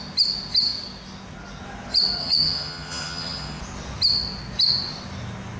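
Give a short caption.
Cucak rawis (cream-striped bulbul) calling: a chattering series of short, sharp chirps, often in twos and threes, each dropping slightly in pitch.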